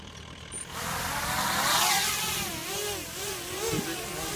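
Motors and propellers of a 250-size FPV racing quadcopter spooling up for takeoff about half a second in, then a whine whose pitch rises and falls with the throttle as it flies.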